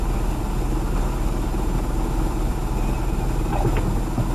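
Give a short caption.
Car engine idling and rolling slowly, a steady low hum heard from inside the cabin.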